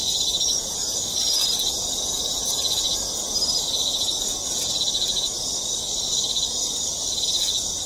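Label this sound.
insects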